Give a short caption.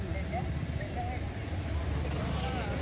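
Street traffic: engines of passing vehicles running steadily.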